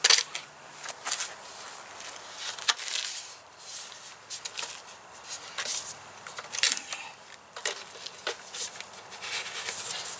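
Irregular hard plastic knocks, clicks and scrapes as a blower tube is handled and pushed onto a Ryobi leaf blower's outlet.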